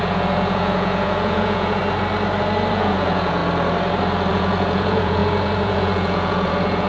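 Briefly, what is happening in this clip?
Massey Ferguson 385 tractor's diesel engine running steadily as it pulls a heavily overloaded sugarcane trolley.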